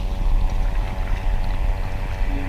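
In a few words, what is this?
motorboat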